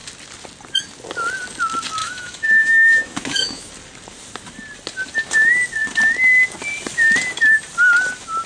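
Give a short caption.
A person whistling a tune.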